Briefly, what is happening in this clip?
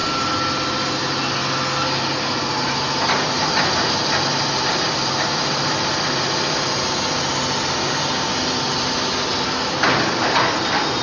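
Wood-Mizer WM3500 band sawmill running steadily: a constant mechanical hum and hiss with faint whining tones.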